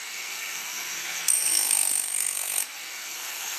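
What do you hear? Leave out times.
Electric demolition hammer chiselling old plaster off a concrete pool wall.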